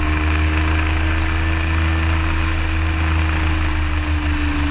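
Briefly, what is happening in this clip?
Ducati Hypermotard 821 SP's L-twin engine breathing through a Termignoni full-race exhaust, heard onboard under way. Its pitch rises and falls with the throttle.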